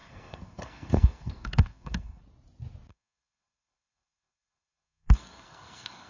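A few dull thumps and knocks, most of them in the first two seconds: people stepping away from a wooden lectern and handling things close to the microphone. The sound then cuts out completely for about two seconds and comes back with one sharp click, followed by faint room tone.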